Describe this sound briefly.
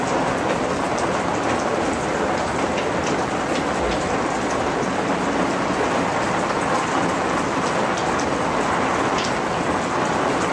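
Heavy rain falling steadily on a concrete rooftop terrace, an even hiss with many single drops ticking sharply close by.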